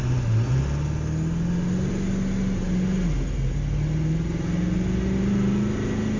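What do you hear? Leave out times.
Ford 7.3 Powerstroke turbo-diesel V8 idling at a stop.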